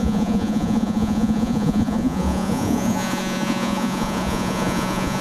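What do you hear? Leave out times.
Boosted, LS-swapped Pontiac Firebird V8 heard from inside the cabin on a drag-strip run.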